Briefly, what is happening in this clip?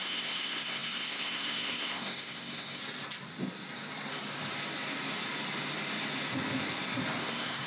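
CNC lathe running with a loud, steady hiss while drilling and turning a part.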